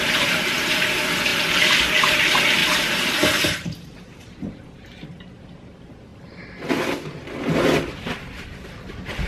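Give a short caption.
Bathroom basin tap running.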